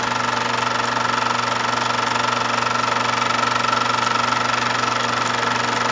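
16 mm film projector running: a steady, fast mechanical clatter from the film transport over a constant hum.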